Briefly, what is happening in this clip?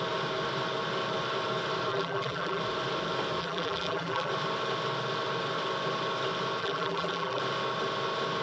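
Steady mechanical hum made of several constant tones.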